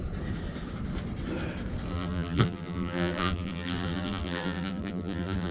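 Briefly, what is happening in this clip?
Small white terrier panting steadily after climbing a hill.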